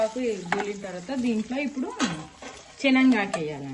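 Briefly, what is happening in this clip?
Wooden spatula stirring mint and curry leaves as they fry in a steel pan: sizzling, with scraping and tapping strokes against the pan. A pitched, voice-like sound comes and goes over it and is at times louder than the frying.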